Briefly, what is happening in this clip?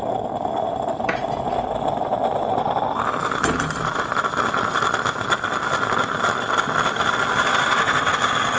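Stainless-steel stovetop moka pot brewing: a steady hiss and sputter as coffee is forced up through the spout.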